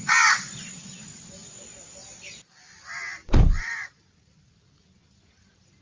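A crow caws once loudly, then twice more faintly around three seconds in, while a car door slams shut about three and a half seconds in.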